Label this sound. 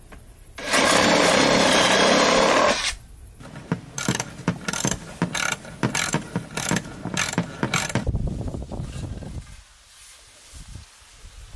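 cordless drill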